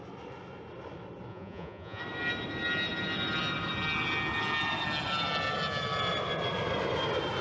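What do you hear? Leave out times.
Jet aircraft turbofan engine running, heard from the RQ-4 Global Hawk.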